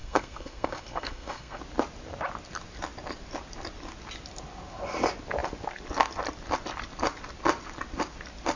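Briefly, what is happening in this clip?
Close-miked chewing of fresh napa cabbage kimchi, with many quick, crunchy bites in close succession.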